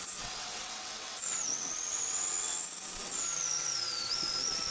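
Rally car intercom recording full of electrical interference: thin high whines that slide up and down in pitch over a steady hum, with a couple of sharp crackle clicks.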